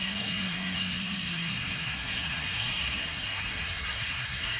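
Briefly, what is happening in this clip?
Piaggio 79cc engine of a motorized bicycle running under way. Its note rises and holds high.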